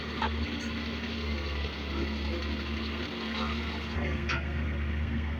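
Diesel engine of a Doosan DX140W wheeled excavator running steadily while it loads sand, with a couple of faint clicks.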